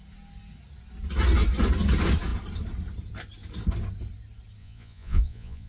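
A refrigerator being handled and moved up to the open rear of a cargo van: a loud rushing, scraping noise about one and a half seconds in, smaller shuffles, and one sharp knock near the end.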